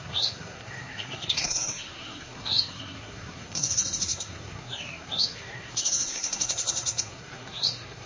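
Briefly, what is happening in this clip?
Small songbirds chirping and singing over the steady rush of a waterfall.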